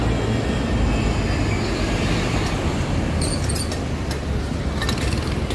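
City street traffic: a steady low rumble of vehicles passing on the road, with a few brief high chirps a little past halfway.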